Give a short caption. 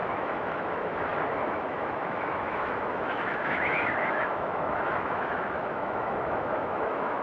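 Strong wind blowing in a snowstorm.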